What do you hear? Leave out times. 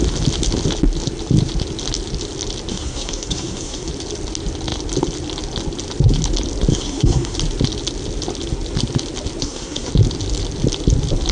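Underwater sound picked up by a camera in a waterproof housing on a speargun: a steady, muffled low rumble with scattered sharp clicks and knocks.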